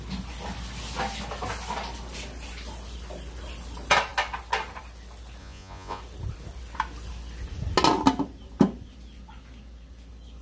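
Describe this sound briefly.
Metal pot and utensil clatter.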